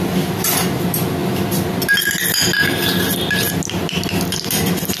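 Stainless-steel kitchen utensils clinking and knocking, with short ringing chinks about two to three and a half seconds in, over a steady low hum.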